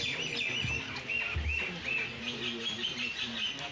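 Small birds chirping over and over, with a low thump about one and a half seconds in.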